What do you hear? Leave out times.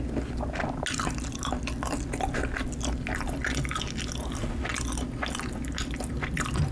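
Close-miked chewing of a mouthful of sausage: a dense run of small wet clicks and crunches from the teeth and the snappy casing.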